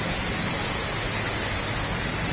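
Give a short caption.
Heavy monsoon rain falling steadily, a dense even hiss with a low rumble underneath.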